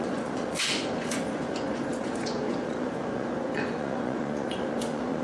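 Cooked lobster shell being cracked and pulled apart by hand: wet squishing with short snaps, a sharp crack just under a second in and a smaller one nearly four seconds in, over a steady low hum.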